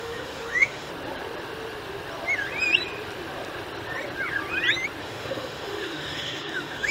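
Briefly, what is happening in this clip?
Tristram's starlings calling: many short, rising whistles, one after another, with softer lower notes beneath.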